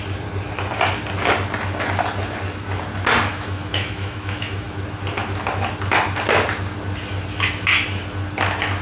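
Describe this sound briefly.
Large plastic toy building blocks clicking as they are pressed together and clattering as loose ones are picked up and set down on a hard floor: irregular small clicks with a few louder knocks. A faint steady hum runs underneath.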